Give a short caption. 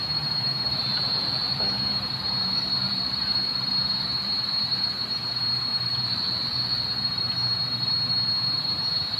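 Insects chirring in one steady, high-pitched drone.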